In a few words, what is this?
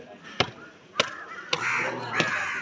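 crow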